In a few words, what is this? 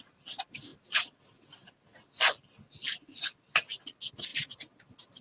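trading cards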